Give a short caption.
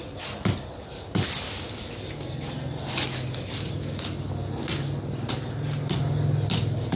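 Hand blade chopping at shrub stems near the ground.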